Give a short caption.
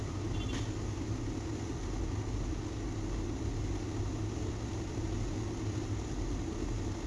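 Steady low rumble of running engines and machinery at a wood-chip unloading site.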